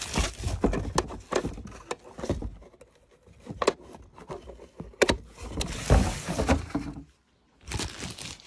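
A portable power station being unpacked and handled: irregular knocks, thuds, scrapes and rustling of the box and packaging, with a brief silent pause near the end.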